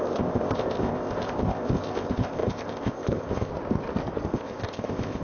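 Hooves of several horses clopping on hard, stony ground: a dense, uneven patter of hoof strikes from a group riding together.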